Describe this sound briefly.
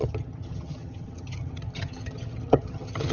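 Dried corn cobs rattling and knocking against one another inside a spinning ribbed steel drum of a corn sheller, over a low electric motor hum.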